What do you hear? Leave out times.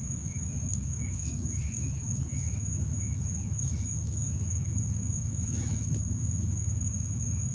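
Wood campfire burning, with scattered sharp crackles and pops over a low rumble. A steady high-pitched drone of night insects runs underneath.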